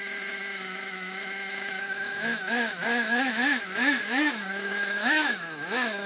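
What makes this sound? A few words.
RC car engine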